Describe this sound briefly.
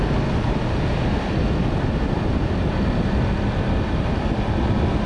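Yamaha MT-10 motorcycle's crossplane inline-four engine running under way, under a heavy steady rush of noise.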